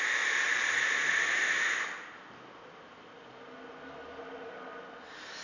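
A long draw on a Vapwiz Pollux 25 pen-style vape fitted with a 0.2-ohm coil: a steady airy hiss of air pulled through the device for about two seconds, then quiet. Near the end comes a shorter, softer breathy hiss as the vapour is breathed out.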